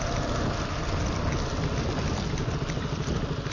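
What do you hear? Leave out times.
Motorcycle engine idling.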